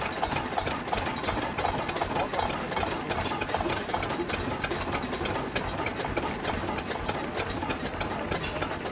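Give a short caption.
Single-cylinder Deutz stationary diesel engine running just after a cold start.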